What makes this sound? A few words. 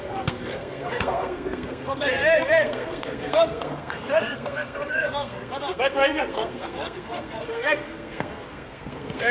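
football players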